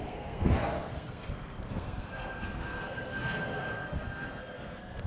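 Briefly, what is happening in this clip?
Airbus A320-family airliner on landing approach: the steady rush of its twin jet engines.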